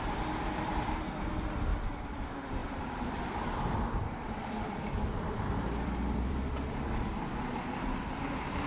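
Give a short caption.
Steady wind and road noise from riding an e-bike, the Lectric XP, with a tone that drifts slowly up and down in pitch.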